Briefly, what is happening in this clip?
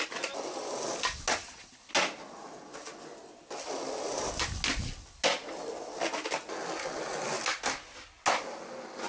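Skateboard wheels rolling on rough pavement, broken by repeated sharp clacks of tail pops, landings and boards and trucks striking a concrete ledge and a wooden picnic bench.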